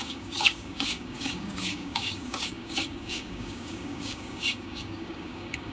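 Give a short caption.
Metal spoon stirring and scraping a dry semolina and flour mix in a stainless steel bowl.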